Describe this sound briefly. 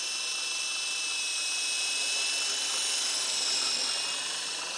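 Esky Big Lama RC helicopter in flight: its electric motors and coaxial rotors make a steady high whine that wavers slightly in pitch, over a rotor hiss.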